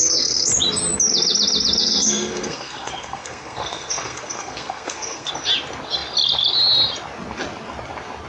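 Small birds chirping, with a fast, even trill in the first couple of seconds and a short burst of chirps near the end.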